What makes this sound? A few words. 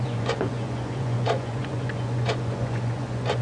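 clock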